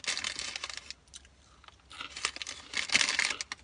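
Paper fries packet crinkling and rustling as it is handled while the last crumbs are picked out of it, in two spells: over the first second, then again from about two and a half seconds in.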